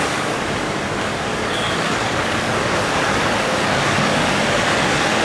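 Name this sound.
train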